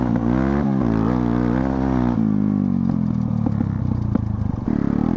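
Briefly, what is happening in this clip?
Modified TVS Apache RTR 160's single-cylinder four-stroke engine being ridden off-road, its revs rising and falling over and over as the throttle is opened and closed.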